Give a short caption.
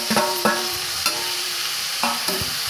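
Chopped tomatoes and onions sizzling in hot oil in a stainless steel pan while a spatula stirs them.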